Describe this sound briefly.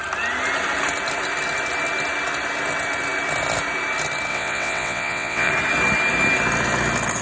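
Electric hand mixer running, its wire beaters whipping egg whites and sugar into meringue in a glass bowl.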